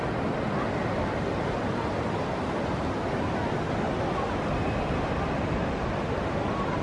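Steady ambience of a large indoor water park hall: an even hiss like rushing water, with faint distant voices blended into it.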